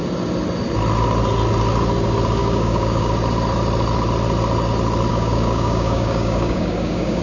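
JCB backhoe loader's diesel engine running close by. About a second in it picks up revs and runs harder as the backhoe pushes a stuck, loaded tractor trolley, then eases back near the end.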